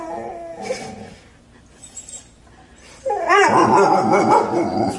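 A dog whining and yipping in two bouts of wavering calls, a short one at the start and a louder, longer one from about three seconds in.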